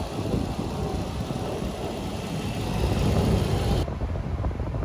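Nissan Maxima's 3.5-litre V6 running steadily at idle, warming up while air is bled from its freshly filled cooling system. About four seconds in, the sound turns duller as it is heard from inside the cabin.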